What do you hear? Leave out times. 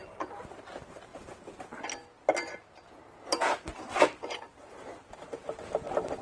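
Scattered metal clinks, taps and scrapes as an engine-stand mounting plate and its bolts are worked into line against a Model T Ford cast-iron engine block, with a few sharper knocks.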